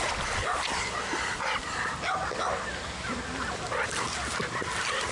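Jack Russell terrier giving a series of short barks and yips.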